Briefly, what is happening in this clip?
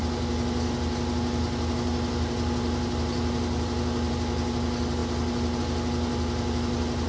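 Old top-loading washing machine running a duvet load: a steady, unchanging motor hum with a whirring noise over it.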